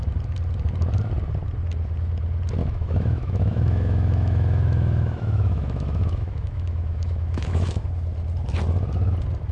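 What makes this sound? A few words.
motorcycle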